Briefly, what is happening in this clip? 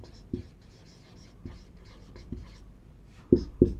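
Marker pen writing on a whiteboard.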